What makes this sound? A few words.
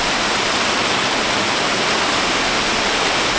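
stream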